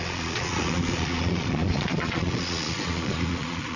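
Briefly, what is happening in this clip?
Diesel engine of a JCB 3DX backhoe loader running steadily under load as the backhoe digs and dumps soil.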